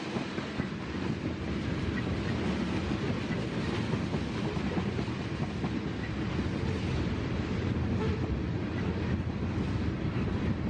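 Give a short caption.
Tank cars of a freight oil train rolling past at track side, a steady noise of steel wheels running over the rails.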